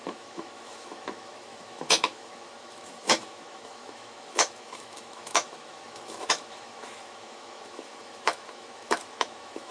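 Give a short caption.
Kitchen knife cutting broccoli on a wooden cutting board.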